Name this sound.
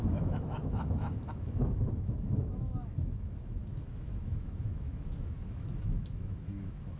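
rain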